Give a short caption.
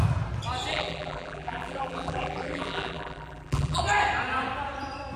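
A volleyball being struck again and again during rallies, each hit a sharp smack echoing around a large gym, with players and spectators shouting in between.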